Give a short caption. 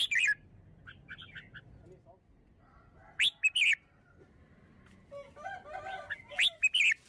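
Red-whiskered bulbul singing in short, bright, sharp bursts with pauses between them, about a dozen in all.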